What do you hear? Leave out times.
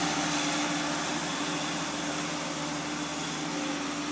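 Case 430 skid steer's diesel engine running as the machine drives past.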